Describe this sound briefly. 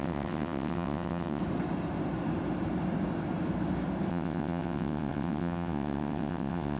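JCB backhoe loaders' diesel engines running steadily, with a few brief knocks as the buckets work the concrete slab.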